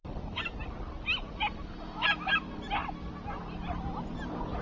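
A dog giving a quick, irregular run of short barks and yips as it runs an agility course.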